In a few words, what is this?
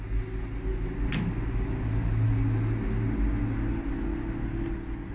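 engine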